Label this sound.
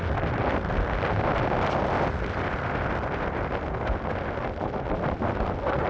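wind noise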